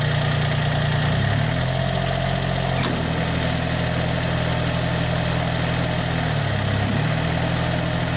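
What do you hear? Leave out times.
Kubota three-cylinder diesel engine of a Toro Groundsmaster 325-D mower running steadily at idle.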